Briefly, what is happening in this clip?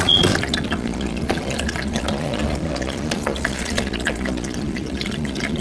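Cat Mate pet fountain running, its water trickling and dripping from the spout into the bowl over a steady low hum from its mains-powered pump. The sound is faint.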